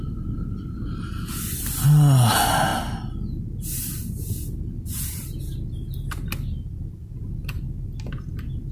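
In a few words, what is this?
sigh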